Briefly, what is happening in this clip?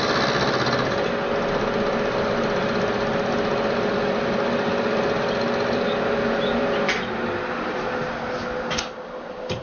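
Bridgeport milling machine with an end mill cutting a flat on a metal cylinder-cover casting, a steady whirring grind with a held tone.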